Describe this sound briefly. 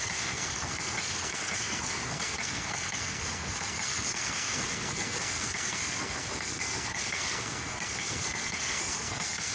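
Freight train wagons, open gondolas and tank cars, rolling past at close range: a loud, steady rumble and rattle of steel wheels on the rails, with a faint steady high ringing running through it.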